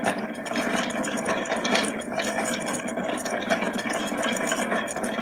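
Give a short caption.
Hand-cranked zaguri, a Japanese thread winder with a cast-iron flywheel, whirring steadily as its wooden frame spins and takes up thread.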